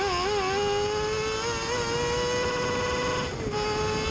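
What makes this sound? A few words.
race car engine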